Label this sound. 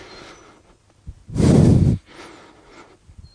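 breathing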